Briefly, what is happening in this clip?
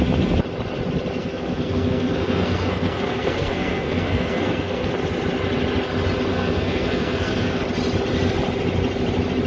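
Volvo EC210 BLC excavator's six-cylinder diesel engine running steadily under working load, with a steady hum.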